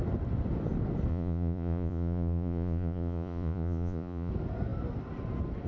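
Steady low rumble of engines and heavy machinery running, with no clear pitch and no sudden events.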